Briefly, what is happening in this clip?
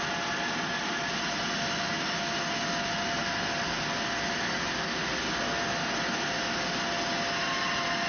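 Sawmill machinery running.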